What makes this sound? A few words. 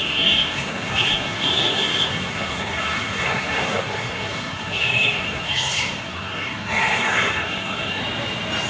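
vehicle horn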